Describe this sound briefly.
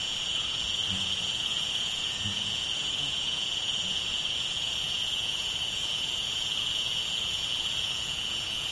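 A chorus of crickets chirping in a steady, unbroken high trill.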